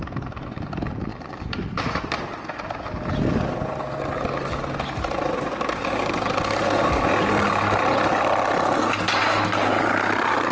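Skateboard rolling on paving, the wheel noise growing louder as the skater comes closer, with two sharp board clacks about one and a half seconds in.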